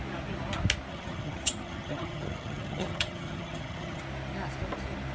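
Three sharp clicks of cards and plastic power markers being set down on a playmat, over a steady low hum.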